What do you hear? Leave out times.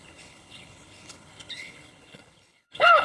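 Loud animal cries, each one pitched and falling away.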